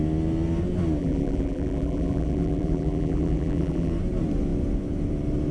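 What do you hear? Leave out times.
2017 KTM Duke 125's single-cylinder four-stroke engine on its stock exhaust, pulling hard under acceleration.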